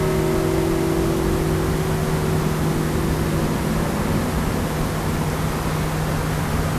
Soundscapes > Urban
2025 09 09 14h30 Quemigny T junction - Church bells mic at bench facing away to the SW
Subject : Recording the bells in Quemigny 21220 from the bench under the big tree on the T junction with a Zoom H2n in MS150° mode facing SW (away from the church.) Date YMD : 2025 September 09 at 14h30 Location : Quemigny 21220 Bourgogne-Franche-Comte Côte-d'Or France GPS = 47,229516 4,864703 Hardware : Zoom H2n on a magic arm, with folded socks on used as a windcover. Weather : Mostly cloudy with pockets of light, a bit of wind. Processing : Trimmed and normalised in Audacity. Notes : The bells ring on the hour, and half hour. Leaving the marker on the church as the bench/tree is a bit convoluted with other recordings and given it's a rec of the church bell sounds appropriate.
2025, 21220, bell, Bourgogne, church, France, FR-AV2, H2n, MS, MS150, Quemigny, ringing, rural, single-hit, Tascam, village, Zoom